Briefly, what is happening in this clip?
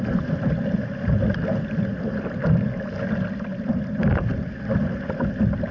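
Water rushing and splashing along the hull of an RS Aero sailing dinghy under way, with wind buffeting the deck-mounted microphone.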